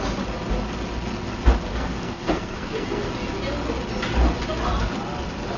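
Low steady hum of an indoor shop with faint background voices, broken by a couple of light knocks.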